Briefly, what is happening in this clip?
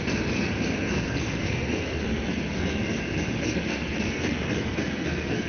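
Freight train of open gondola wagons rolling past.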